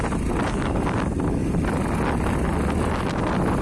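Wind buffeting the microphone on a moving motorcycle, with the engine running underneath.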